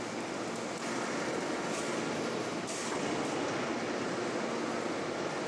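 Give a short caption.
A 50 MN four-column hydraulic forging press squeezing a red-hot steel billet for a large shaft: a loud, steady mechanical rush with a low hum, broken a few times by short sharp sounds.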